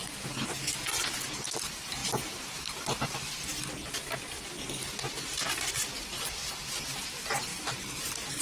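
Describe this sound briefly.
Plastic LEGO bricks clicking and rattling as they are handled and pressed together.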